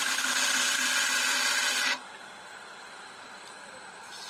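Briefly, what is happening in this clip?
Bowl gouge cutting inside a spinning acacia bowl on a wood lathe, a loud steady cutting hiss as the inner wall is thinned.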